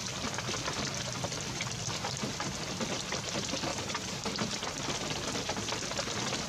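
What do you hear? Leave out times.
Light rain falling on pine woods: a steady soft hiss of drizzle with countless small drop ticks, and now and then a louder single drip.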